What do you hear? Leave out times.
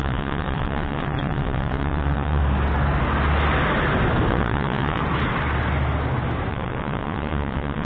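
City street traffic with a large bus's diesel engine running close by.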